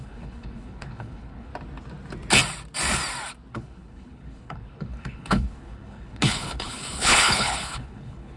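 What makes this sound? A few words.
air leak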